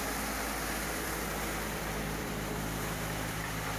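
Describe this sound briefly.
Multi-crop thresher running steadily, its belt and chain drives and threshing drum turning with a loud, steady mechanical drone and low hum while dry crop plants are fed in.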